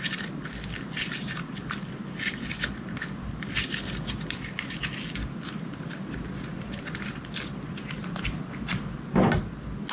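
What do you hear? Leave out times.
Clear slime being worked and mixed by hand, giving off irregular sharp pops and crackles.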